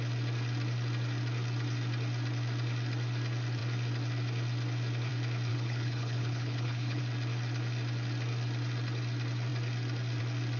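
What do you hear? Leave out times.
South Bend 9 lathe running steadily, spinning a 3/16-inch end mill while the milling attachment feeds the part to cut a keyway. It makes a constant low hum with a steady higher tone above it, unchanging throughout.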